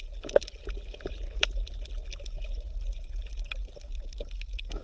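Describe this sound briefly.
Bubbling, gurgling water with an irregular patter of small pops and splashes over a steady low hum, as in an aquarium with an air or filter outflow.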